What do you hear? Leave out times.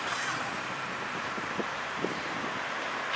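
Road traffic.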